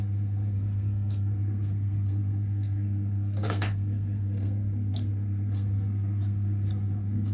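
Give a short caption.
A person biting and chewing raw green eggplant: sharp crisp clicks and crunches scattered throughout, several louder ones standing out. Underneath is a steady low electrical hum, which is the loudest sound.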